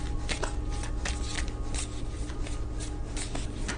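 A deck of tarot cards shuffled by hand: a run of quick, irregular card flicks and rustles.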